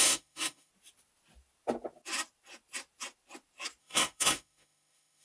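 Cordless driver turning a brass threaded insert into plywood in a series of short bursts, each a brief rasping grind as the insert threads cut into the wood. The last two bursts are the loudest.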